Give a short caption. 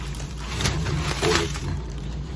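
Fresh banana leaves rustling and crinkling as they are handled, in two bouts.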